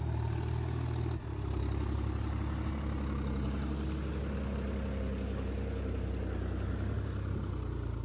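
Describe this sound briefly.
John Deere farm tractor's diesel engine running steadily under load as it pulls steel cage wheels through a wet paddy field, growing louder as the tractor comes closer.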